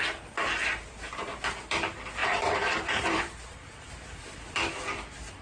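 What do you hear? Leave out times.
Quilted fabric with batting rustling and rubbing as it is handled and pushed inside a lining tube.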